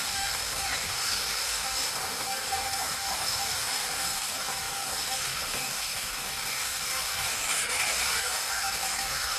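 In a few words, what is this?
RC excavator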